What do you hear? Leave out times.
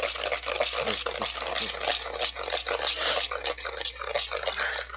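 Wire balloon whisk beating dalgona coffee mixture (instant coffee, sugar and water) by hand in a stainless steel bowl.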